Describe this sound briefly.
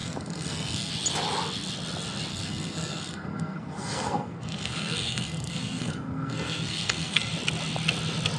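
Fly reel ticking in short runs while a hooked fish is played on a bent spey rod, over a steady low motor hum.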